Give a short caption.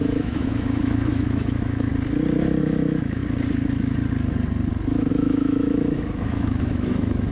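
Dirt bike engine running hard on a trail.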